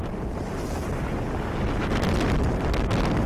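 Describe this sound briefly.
Force 10 storm wind at sea, heard aboard a sailboat: loud, continuous wind buffeting the microphone over the rush of heavy seas.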